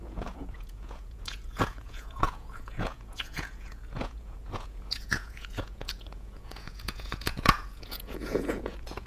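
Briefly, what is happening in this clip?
Close-miked biting and chewing of thin, brittle hollow ice: quick irregular crunches and cracks.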